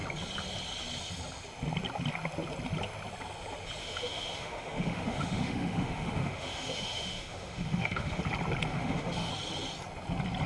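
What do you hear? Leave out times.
Scuba diver breathing through a regulator underwater.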